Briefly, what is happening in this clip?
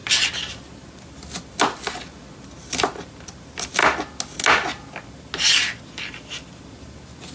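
Kitchen knife cutting garlic cloves on a cutting mat.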